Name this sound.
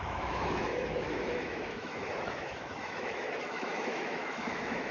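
train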